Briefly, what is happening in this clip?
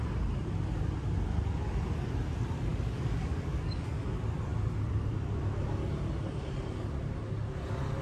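Street traffic: car and motor scooter engines running and passing in a continuous low rumble.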